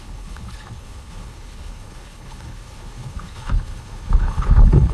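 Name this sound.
kayak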